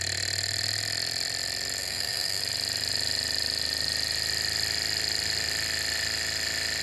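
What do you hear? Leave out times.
Desktop hot-air Stirling engine running at speed, its flywheel turning a small motor by a rubber belt. It makes a steady, fast mechanical whir with a high-pitched whine.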